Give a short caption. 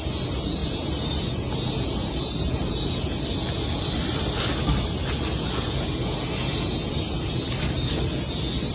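Steady high-pitched background hiss with a low hum beneath, broken by a few faint taps.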